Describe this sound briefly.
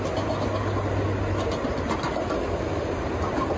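Ridable miniature live-steam train rolling along the track, its wheels clicking and clattering over the rail joints.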